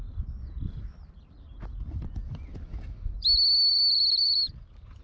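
Black plastic dog whistle used as an emergency recall whistle, blown once in a single steady high blast of a little over a second, about three and a half seconds in.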